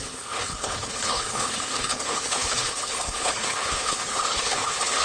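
Ginger-garlic paste and sliced onions frying in hot oil in a pressure cooker, sizzling steadily while being stirred, with short clicks and scrapes from the stirring.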